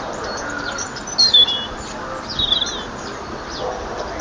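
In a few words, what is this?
bird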